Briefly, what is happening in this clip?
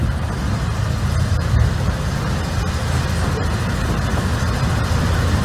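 Diesel engine of a Severn-Lamb Bo-Bo diesel-hydraulic narrow-gauge locomotive running with a steady low hum as it approaches slowly, growing gradually louder.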